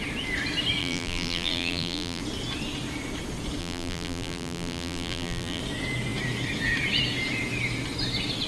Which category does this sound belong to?
Soundscapes > Nature